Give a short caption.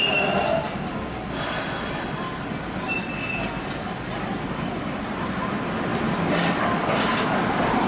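Okayama Electric Railway streetcar running on its rails.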